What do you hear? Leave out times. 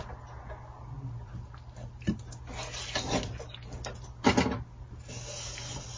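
Spatula scraping a pan and tapping onto a plate as stir-fried chicken and vegetables are served out: faint, scattered scrapes and light knocks.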